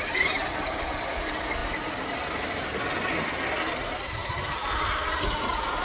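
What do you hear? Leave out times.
Small electric RC crawler trucks driving over loose dirt, their motors whining under a steady rumbling background.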